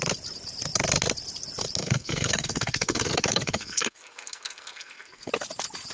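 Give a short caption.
Cordless drill run in many short, irregular bursts as it drills into bamboo.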